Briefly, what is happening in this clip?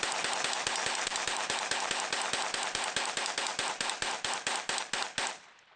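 AR-style semi-automatic rifle in 5.56mm/.223 Rem firing.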